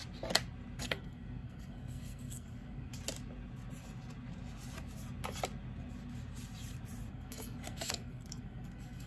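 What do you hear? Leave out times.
Oracle cards handled one at a time, with scattered soft clicks and taps as cards are moved on the deck, over a steady low hum.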